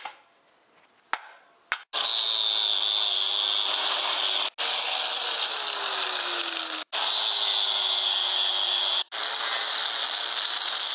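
A few separate hammer blows on a steel axle. Then an angle grinder runs steadily against the axle tube, most likely cutting off the leaf spring perches. Its pitch sinks for a couple of seconds as it bears into the metal, and its steady high whine breaks off briefly three times.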